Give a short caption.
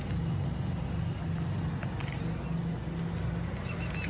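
Outdoor ambience: a steady low rumble.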